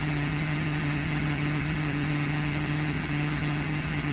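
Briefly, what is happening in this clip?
Gas-engine pressure washer, an 8 gallon-per-minute Honda machine, running steadily at full throttle while driving a surface cleaner over concrete.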